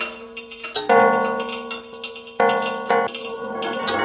Metal + Decay (Metal Reel)
This is an excerpt from Slow Decay, a project commissioned by Istimrar 2021 - An Irtijal Festival Initiative
Drumming by Nadia Daou playing various percussions on a steel metal plate.
drums, metal, morphagene, noise, percussion-loop